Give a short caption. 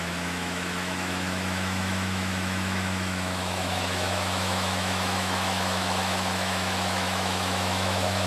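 EGO Power+ 56-volt 21-inch cordless electric lawn mower.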